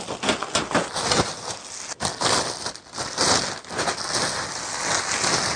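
Plastic packaging crinkling and rustling as it is pulled off the metal parts of a flat-packed cart, with many quick clicks and light knocks.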